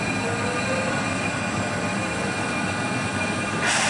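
Small 0-4-0 steam locomotive with a steady low rumble, then a short, sudden burst of steam hiss near the end.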